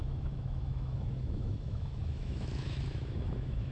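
Steady, gusty low rumble of wind buffeting the microphone of a camera mounted on a moving car's roof, mixed with the car's road noise, with a brief higher hiss about three seconds in.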